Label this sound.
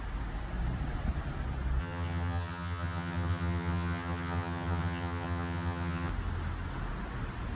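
ambient rumble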